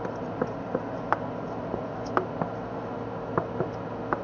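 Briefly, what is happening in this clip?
Slime being squished and worked in the hands, giving about a dozen small, sharp clicks and pops at irregular intervals.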